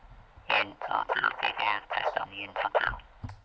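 Scrambled speech coming out of a PMR446 walkie-talkie's speaker: a radio without the scrambler feature is receiving a Retevis RT27 transmitting with its scrambler on. It is a garbled voice over radio hiss, with a narrow, tinny sound, and it is very, very difficult to understand.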